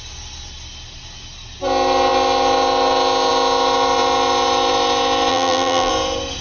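Diesel locomotive air horn sounding one long chord blast of about four and a half seconds, starting suddenly about one and a half seconds in, as the Norfolk Southern locomotive approaches a road grade crossing: the crossing warning. The low rumble of the passing freight train runs underneath.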